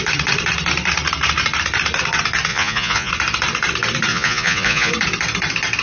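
Small battery-powered toy running on a tile floor: a fast, even clicking of about eight to ten clicks a second over a steady low motor hum.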